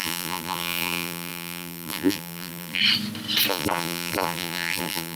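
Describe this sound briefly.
Paper pages of a hardcover picture book being turned and handled.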